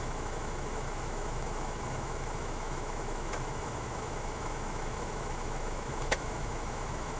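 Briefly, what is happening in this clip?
4x4 engine running steadily at low revs while crawling down a muddy, rutted track, a steady low drone.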